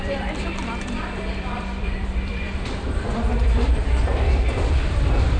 10.09.2008 16:20
S + U Bahn Innsbrucker Platz, entry area, 1 coffee + muffin, noisy radio at the coffee stand.
10 September, ~16:00